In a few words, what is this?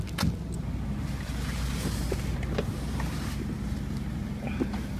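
ice scraper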